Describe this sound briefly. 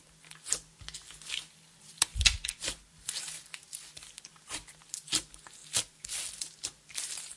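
Hands kneading, pressing and stretching a thick lump of clear slime mixed with crushed makeup and glitter: irregular sticky clicks, crackles and pops.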